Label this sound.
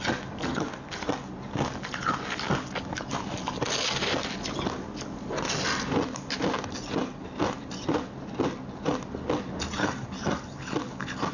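ice chewing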